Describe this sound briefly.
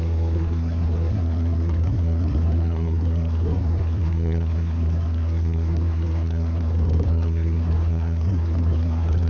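Cessna single-engine light aircraft's piston engine and propeller running steadily in flight, heard from inside the cabin as a loud, deep, even drone with steady overtones.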